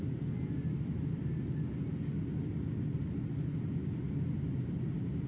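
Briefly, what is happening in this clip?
Steady in-flight cabin noise inside a Boeing 787-8 airliner: the constant low rumble of airflow and engines, unchanging throughout.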